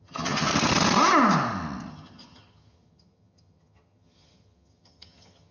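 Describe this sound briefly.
Pneumatic air impact wrench breaking loose the track-wheel bolts on an Altoz TRX tracked mower. It fires in short loud bursts.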